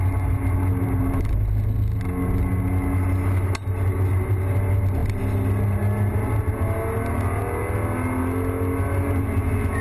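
Porsche 911 GT3 RS flat-six engine under hard acceleration, heard inside the cabin: its pitch climbs several times through the gears, with brief breaks at the shifts, over a steady low rumble.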